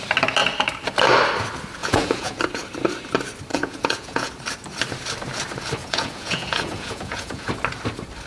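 Oil filter housing cap on a Mercedes W205 engine being put back and turned by hand after a new filter element goes in: a run of small clicks and knocks, with one sharp knock about half a second in, thinning out near the end.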